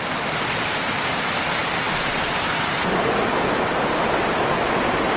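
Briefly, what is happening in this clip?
Creek water pouring over a rock-filled wire-basket fish barrier as a small waterfall, a steady loud rush.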